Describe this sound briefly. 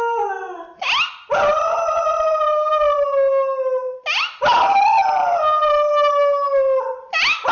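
A dog howling over and over.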